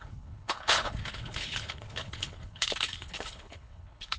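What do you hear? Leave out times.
Folding metal tripod stand being pulled from its fabric carry bag and unfolded. The bag rustles and the metal legs clack and knock.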